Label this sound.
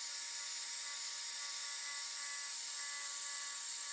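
angle grinder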